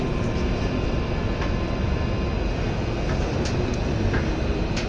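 Steady interior noise of a Z 20900 RER commuter train standing at an underground platform, its onboard equipment running, with a few faint clicks.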